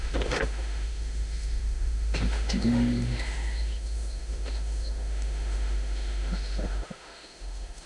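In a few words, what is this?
car repair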